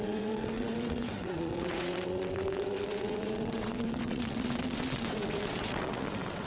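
Kawasaki sport motorcycle engine pulling uphill. Its pitch climbs steadily and drops sharply at gear changes, about a second in and again about four and a half seconds in, then holds steady. Heavy wind buffets the microphone throughout.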